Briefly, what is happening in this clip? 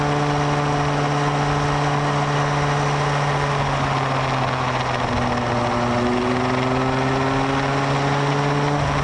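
Bambino go-kart's small engine running hard, heard from on board the kart.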